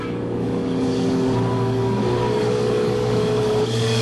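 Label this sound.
electric guitar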